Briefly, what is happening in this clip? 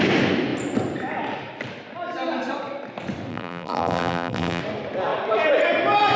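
A futsal ball being kicked and bouncing on a wooden sports-hall floor, each hit a sharp thud that echoes in the large hall.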